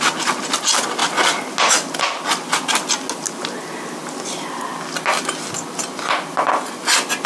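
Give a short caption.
Kitchen knife mincing garlic on a cutting board.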